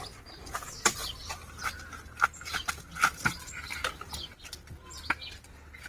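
Scattered crackles and knocks of a person moving over dry leaf litter and tree roots in sandals and handling a clump of earth, with a faint drawn-out animal call in the background partway through.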